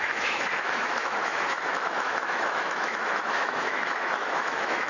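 Audience applauding steadily, a sustained patter of many hands clapping at the end of a talk.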